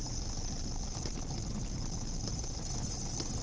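Light aircraft's engine and propeller running steadily on the landing approach, a loud, even drone heard from inside the cockpit.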